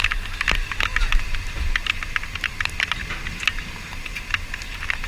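Hail and rain striking in sharp, irregular ticks, two of them loud, over the steady buzz of a small quadcopter drone hovering low, with wind rumbling on the microphone.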